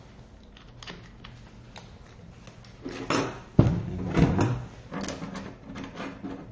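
Electric scooter hub-motor wheel with its tire being handled and set down on a table: a few light clicks, then louder knocks and a dull thump about three and a half seconds in, followed by rubbing and clunks as it is moved.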